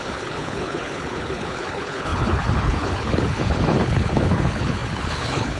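Wind buffeting the phone microphone, with the 6.6-litre Duramax LLY turbo-diesel V8 of a 2005 Chevrolet Silverado 2500HD idling underneath. The rushing grows louder about two seconds in and swells again near the end.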